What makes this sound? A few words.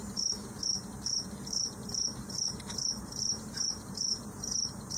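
cricket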